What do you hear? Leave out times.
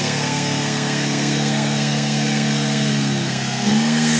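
Motorcycle engine driving a homemade band sawmill, running steadily with a high hiss from the band blade.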